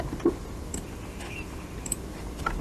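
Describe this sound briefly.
Scattered light clicks and taps.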